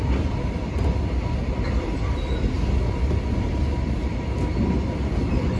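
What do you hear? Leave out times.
Seoul Subway Line 1 electric train running along the track, heard from inside the carriage: a steady low rumble.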